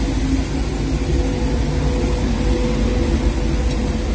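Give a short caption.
An automatic powder coating booth with a filter recovery system running: a steady machine noise with a constant hum, from the booth's extraction fan and automatic spray guns as powder is sprayed onto metal gates.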